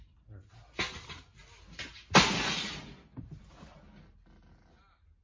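A sharp bang, a second knock about a second later, then a louder rough crash lasting about half a second, as a window is worked free of its opening.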